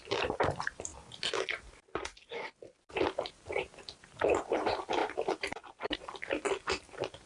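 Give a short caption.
Close-miked chewing and biting of Korean blood sausage (sundae).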